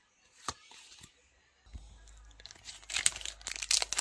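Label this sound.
foil wrapper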